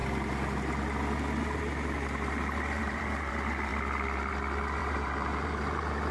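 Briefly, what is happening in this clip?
Caterpillar motor grader's diesel engine running steadily as the machine grades dirt.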